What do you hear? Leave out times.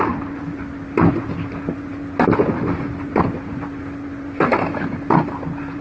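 Tennis rally.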